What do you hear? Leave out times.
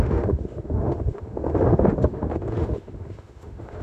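Handling noise on a phone microphone: irregular rubbing and rustling that swells and fades in waves as the phone is moved around.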